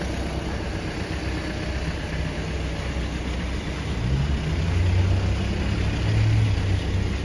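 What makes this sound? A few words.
car engine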